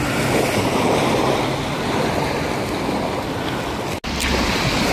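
Surf washing on a beach, a steady rushing noise of waves that cuts out for an instant about four seconds in.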